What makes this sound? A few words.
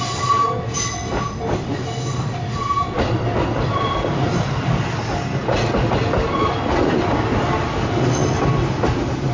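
train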